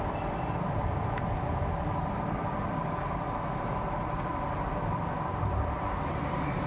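Steady background noise: a low rumble and hiss with a faint steady hum, and a couple of faint clicks.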